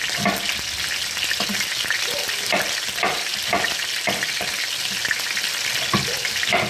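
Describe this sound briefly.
Meatballs sizzling in hot oil in a frying pan, a steady hiss.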